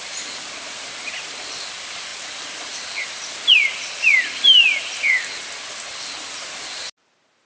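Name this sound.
songbird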